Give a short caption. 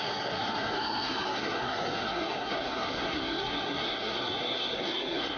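Airbus A300 freighter's twin turbofan engines at approach power as it flies past low on final approach. The jet whine is loud and steady, and its pitch falls slowly as the aircraft passes.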